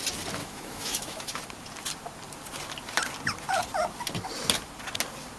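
A litter of young puppies scuffling and playing on bedding in a wooden whelping box: faint scattered claw clicks and scrabbling, with a few short high squeaks and whimpers about three and a half to four and a half seconds in.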